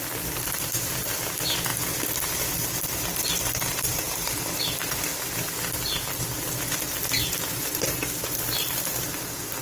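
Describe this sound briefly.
Egg omelette with green chili frying in oil in a pan, a faint steady sizzle and crackle with scattered sharp pops of spitting oil.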